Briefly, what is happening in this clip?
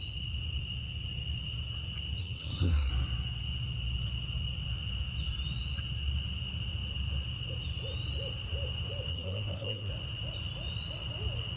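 Night insects keep up a steady high-pitched trill.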